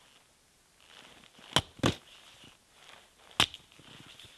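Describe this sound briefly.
Hatchet chopping wood on a stump chopping block.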